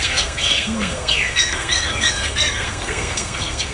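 Birds chirping: a falling call, then a quick run of short high chirps, over a steady low background rumble.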